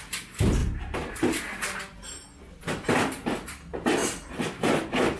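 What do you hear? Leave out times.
Plastic casing of an indoor split air-conditioner unit knocking and clunking against its metal wall mounting plate as it is lifted and hooked into place.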